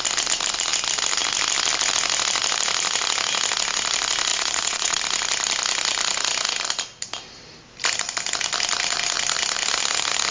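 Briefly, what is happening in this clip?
Gatling-style six-cylinder Ringbom Stirling engine running with a rapid, steady clicking: the free displacers knocked back and forth by the pistons.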